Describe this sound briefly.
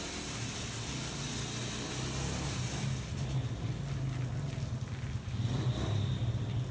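Kärcher rollover car wash running: high-pressure water spray hissing over a steady low hum from the wash's pump and drive motors.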